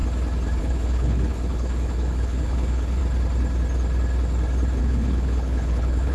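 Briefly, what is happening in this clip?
Renault Ceres 340X tractor's diesel engine running, heard from inside the cab as it is driven.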